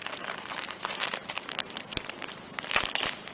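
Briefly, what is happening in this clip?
Fabric playmat rustling and crinkling under a cat and a kitten as they shift about on it.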